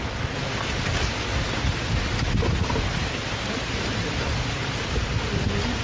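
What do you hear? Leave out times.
Steady outdoor background hiss, with a few small clicks and taps from hands and pliers working on a wire fan guard.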